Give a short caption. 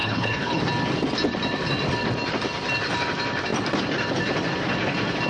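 Narrow-gauge steam train running, heard from one of its carriages.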